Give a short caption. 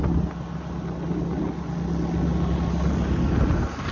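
A boat's motor running steadily at speed, a constant low drone with wind buffeting the microphone.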